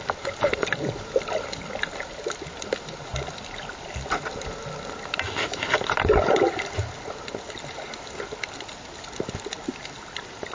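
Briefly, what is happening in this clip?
Water heard by a camera held underwater.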